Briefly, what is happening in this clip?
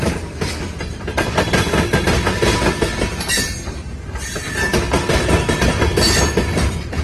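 Freight cars rolling past, their wheels banging over a railroad diamond crossing in repeated clusters of heavy clacks, with brief wheel squeals.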